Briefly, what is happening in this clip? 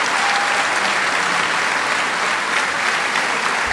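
Audience applauding steadily after a speech ends: a large seated crowd clapping.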